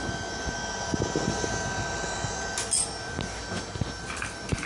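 Powered-on DJI Phantom 4 Pro on a bench: a thin, steady high whine, typical of the gimbal motors holding the camera level, over a low background hum, with a few light clicks and knocks.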